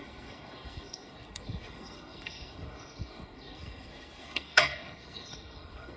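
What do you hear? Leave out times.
Small birds chirping in many short falling calls, with a few sharp knocks.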